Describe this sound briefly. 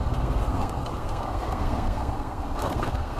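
Motorcycle running at speed while being ridden, a steady engine-and-road noise.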